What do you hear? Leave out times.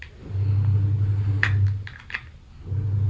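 Chunky plastic toy building bricks clicking and clacking as they are handled and pressed together, in a scatter of sharp, irregular clicks.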